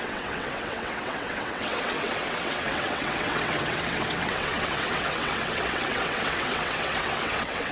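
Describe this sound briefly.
A shallow rocky stream flowing steadily, a continuous rushing of water, with a few sharp clicks.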